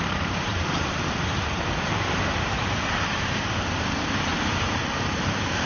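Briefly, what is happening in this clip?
Heavy diesel truck engines running steadily with a deep rumble.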